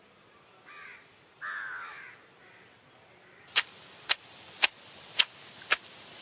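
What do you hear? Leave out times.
Heavy stone pestle pounding onions in a stone mortar.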